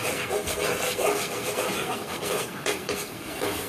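Chalk writing on a green chalkboard: faint scratching strokes with a few light, sharp taps of the chalk.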